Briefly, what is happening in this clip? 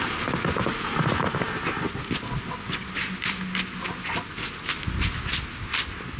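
Footsteps crunching in snow, irregular and growing fainter as the walker moves away.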